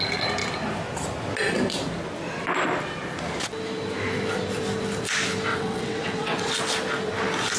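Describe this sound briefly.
Kitchen prep sounds: irregular sharp knocks of a knife on a plastic chopping board and a nonstick pan clanking.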